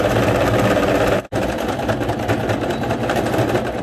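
Singer C5205 sewing machine running at a steady speed, stitching a topstitch seam along a blanket's edge. The stitching breaks off for an instant about one and a half seconds in, then carries on.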